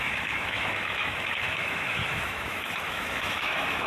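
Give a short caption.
A minivan drives past on a wet, slushy road.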